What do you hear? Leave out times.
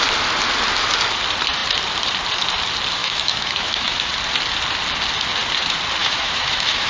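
Steady hiss from a trail camera's microphone.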